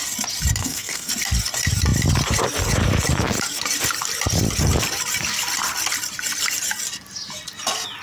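Small wire whisk beating chilled milk cream and cold water in a glass bowl: a fast run of clinks and scrapes of the wires against the glass as the cream is churned into butter. The whisking fades out near the end.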